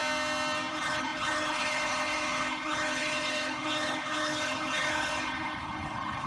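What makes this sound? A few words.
horn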